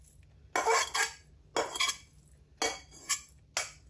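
Metal slotted spatula scraping and knocking against a metal karahi as cooked shredded turnip is scraped out into a plastic bowl. Four strokes about a second apart, each starting sharply and fading quickly.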